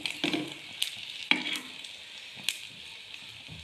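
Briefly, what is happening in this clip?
Egg-soaked bread toast sizzling in hot oil in an aluminium frying pan, with a spatula clicking and scraping against the pan now and then.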